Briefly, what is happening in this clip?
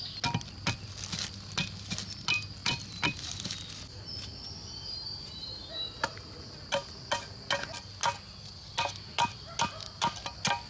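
Chopping with a blade.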